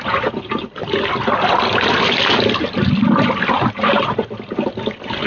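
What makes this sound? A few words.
water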